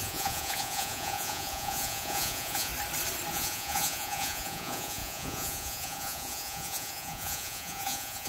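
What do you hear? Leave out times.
Wire whisk stirring bubbling brown-sugar butterscotch syrup in a stainless steel saucepan, the syrup sizzling at the boil.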